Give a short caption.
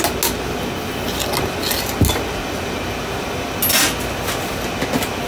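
Scattered clicks, taps and short crinkly rustles of cornflakes being dropped onto smoothie in a cut-glass bowl.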